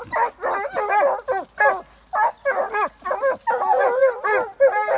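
A pack of Porcelaine hounds giving tongue together, several voices overlapping in quick runs of baying yelps as they work a scent line.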